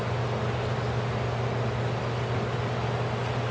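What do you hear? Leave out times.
Steady low hum of a large hall's background noise.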